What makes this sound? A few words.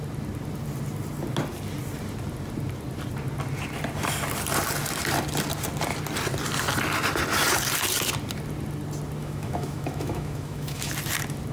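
plastic packaging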